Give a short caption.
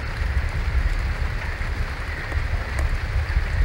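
Wet outdoor ambience after a thunderstorm: a light patter of raindrops over a steady hiss.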